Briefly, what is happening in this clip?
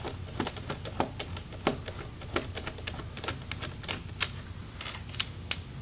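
Irregular small clicks and ticks of a Phillips screwdriver turning out a laptop's metal display hinge screws, with a few louder clusters of clicks.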